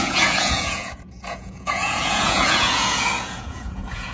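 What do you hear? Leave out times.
Arrma Felony 6S brushless RC car driving on asphalt: its electric motor and drivetrain whine, rising and falling in pitch in repeated surges as it speeds up and slows, with tyre noise on the road.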